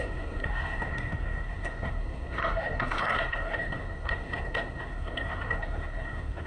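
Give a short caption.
Hand tools working on a race motorcycle's front wheel and fork: scattered sharp metallic clicks and taps.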